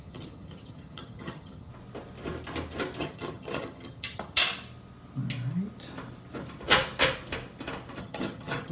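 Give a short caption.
Hands working a power supply loose inside an In Win A1 mini-ITX PC case: a string of light clicks, knocks and scrapes of metal and plastic parts.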